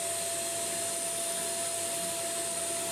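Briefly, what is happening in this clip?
Upholstery spray-extraction cleaner's suction motor running steadily with a loud, high whine as its nozzle is drawn over a fabric sofa, pulling out the cleaning solution.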